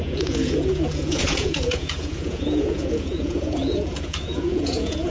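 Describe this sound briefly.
Domestic pigeons cooing, several low warbling coos overlapping.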